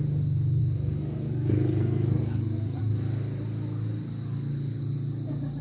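Steady low background hum with a thin, constant high-pitched whine above it.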